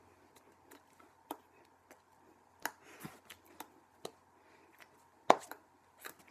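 Hands tapping and slapping against each other and the body while signing in American Sign Language, an irregular series of sharp taps with the loudest about five seconds in.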